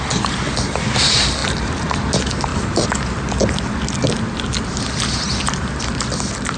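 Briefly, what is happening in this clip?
Pug gnawing on a bully stick: a faint, irregular run of clicks from its teeth working the chew.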